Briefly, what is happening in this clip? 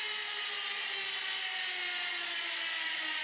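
Zipline trolley pulleys running along the steel cable, a steady whine that falls slowly in pitch as the incoming rider slows toward the platform.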